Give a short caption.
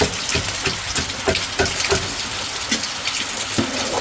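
Wooden plunger pumped up and down in a metal jug of dairy, churning it.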